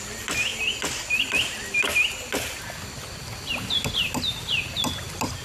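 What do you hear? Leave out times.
Hammer tapping on bamboo poles.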